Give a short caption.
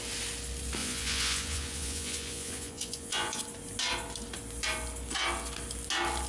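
Bacon grease sizzling on a hot Blackstone flat-top griddle while it is wiped with a paper towel and burger buns are pressed down to toast, with a faint steady hum underneath.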